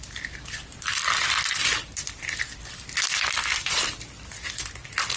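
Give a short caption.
Slime packed with purple flower-shaped sequins being squeezed and kneaded by hand.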